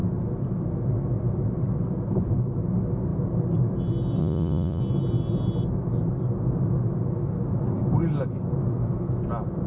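Steady road and engine noise heard inside a moving car's cabin. A high steady tone sounds for about two seconds midway, and short rising sounds come near the end.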